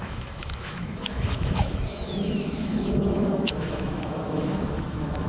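Wind rumbling on the microphone while a Shimano SLX baitcasting reel is cast: the spool spins out with a thin whine that falls in pitch over about a second, followed by a sharp click as reeling begins.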